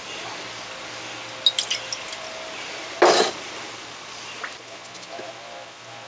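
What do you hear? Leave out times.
Scattered light clicks and knocks of a plastic bottle and fuel line being handled while Seafoam cleaner is poured into the line.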